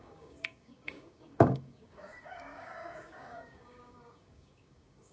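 A few sharp clicks, the loudest a little over a second in, as a small plastic cosmetic bottle is handled. They are followed by a drawn-out animal call lasting about a second and a half.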